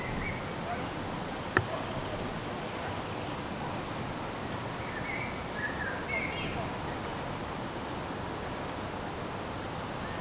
Soundscapes > Nature
Olsztyn Góry Towarne Jura Krakowsko-Częstochowska 2025-06-21 15:36 Field Recording
Mostly wind, bird and human noises. I wanted to record birds in the forest, but wind was too strong, blowed into my recorder, so there are some unwanted noises. At the begining wind blows and human talks in the background, but at the end there is more birds and flies. So first half of recording is mix of various sounds, but second half of track is better in my opinion. For the context I saved whole recording.